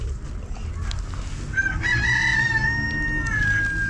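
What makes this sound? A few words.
rooster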